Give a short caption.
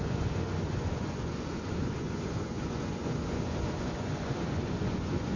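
Steady rush of airflow with a constant engine drone underneath, from a Mainair Blade flex-wing microlight climbing in cruise flight.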